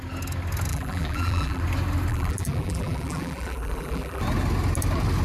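Diesel engine of a JCB 3DX backhoe loader running steadily, with tractor engines alongside. The sound fades in at the start and steps up louder about four seconds in.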